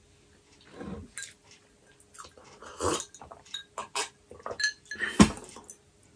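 Close-up eating sounds: mouth noises and chewing, then sips and swallows from a glass. Near the end comes a single sharp knock, the loudest sound, as the glass is set down on the table.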